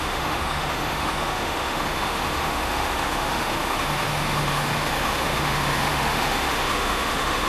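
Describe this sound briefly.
Volvo-chassis Marcopolo Paradiso double-decker coach, its rear-mounted diesel engine idling steadily, heard from outside the bus.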